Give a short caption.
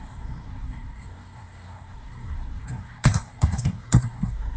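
Typing on a computer keyboard.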